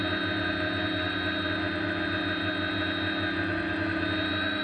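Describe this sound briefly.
A multirotor drone's electric motors and propellers, heard up close from its onboard camera.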